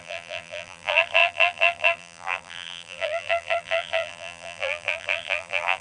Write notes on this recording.
Frogs chirping, Insects sounds, Zoom H2n MS+ XY